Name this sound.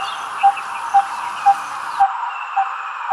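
ticking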